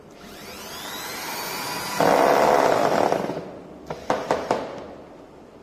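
Electric drill spinning up with a rising whine, then boring a hole into the door frame: louder for about a second while the bit bites, before it winds down. A few sharp knocks follow.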